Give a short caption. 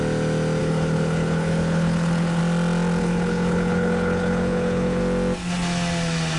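Renault Clio 172's 2.0-litre four-cylinder engine heard from inside the cabin, revving hard under acceleration.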